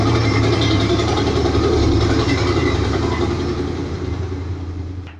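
Soundtrack of a Dolby surround demo video played through a homemade 5.1 speaker system: a deep rumble with a dense layer of higher sound over it, fading out gradually over about five seconds.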